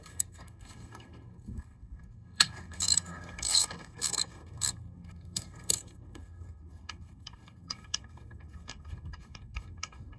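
Hand ratchet wrench with a socket and extension clicking in quick runs as a bolt under the vehicle's frame is turned, with a few louder clicks partway through.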